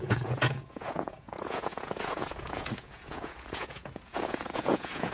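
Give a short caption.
Footsteps crunching in cold snow: a dense, irregular run of crisp crunches and knocks as someone walks.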